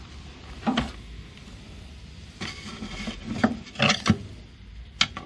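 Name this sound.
handling noise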